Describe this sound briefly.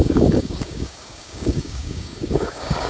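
Vulkan Happiness Fountain ground firework burning.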